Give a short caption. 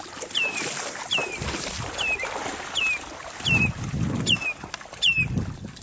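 Water sloshing and splashing as someone wades through knee-deep shallows.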